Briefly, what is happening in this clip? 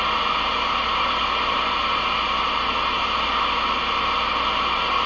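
Galaxy DX 33HML CB radio's speaker giving out steady static hiss, with no station coming through on the channel.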